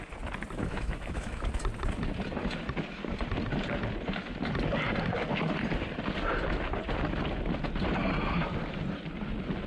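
Specialized Rockhopper mountain bike descending a rocky dirt trail: tyres crunching over loose stones and the bike rattling over bumps in a fast run of clicks and knocks, with wind rumbling on the helmet-mounted microphone.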